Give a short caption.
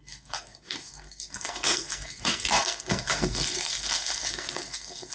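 Clear plastic shrink wrap being torn and peeled off a cardboard box, crinkling and crackling.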